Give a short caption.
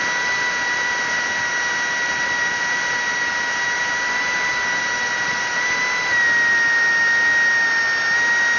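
Cessna 152's four-cylinder Lycoming O-235 engine and propeller running steadily, heard inside the cabin in flight and played back sped up, so it comes across as a high steady whine.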